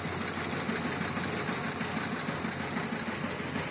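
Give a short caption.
Multicrop thresher driven by a 5 HP diesel engine, running steadily: the engine's rapid knocking mixed with the whirr and clatter of the threshing drum.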